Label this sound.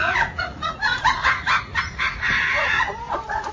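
clucking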